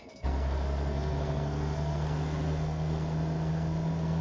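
Ward LaFrance fire truck's engine running at a steady pace, heard inside the cab as a loud, even low drone with a hiss over it. It sets in abruptly about half a second in.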